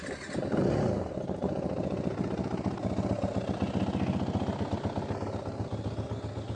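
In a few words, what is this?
motorcycle engine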